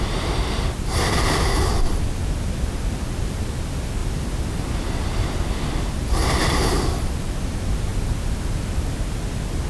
Soundscapes > Indoors
The sound of a man breathing while deep sleeping in REM phase.
breathing, sleep, sleeping